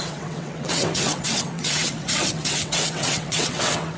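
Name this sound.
spray gun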